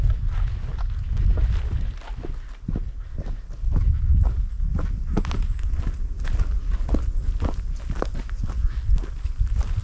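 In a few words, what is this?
footsteps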